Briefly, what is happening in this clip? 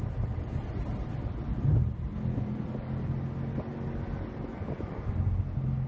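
Car engine and road noise heard from inside the cabin while driving. The engine note holds fairly steady.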